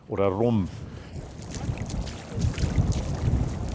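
Bare feet wading through shallow water over mud, with steady splashing and wind buffeting the microphone from about halfway through.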